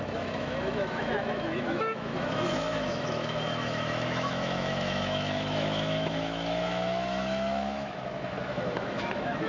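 A motor vehicle's engine running and rising steadily in pitch for several seconds as it accelerates, then cutting off about eight seconds in, with voices in the background.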